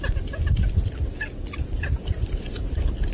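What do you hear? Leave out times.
Gusting wind buffeting the microphone, with cloth rubbing over it and scattered small clicks and taps from handling the fishing line.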